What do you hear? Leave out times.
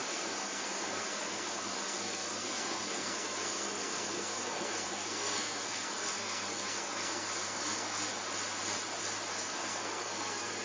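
Kärcher electric pressure washer running, its motor humming steadily under the hiss of the high-pressure water jet spraying a plastic sun lounger.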